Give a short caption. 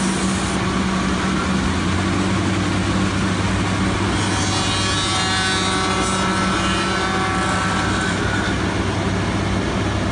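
Soukup Crafter angular CNC woodworking machine running while tenoning and profiling hardwood window-sash parts: a steady motor hum.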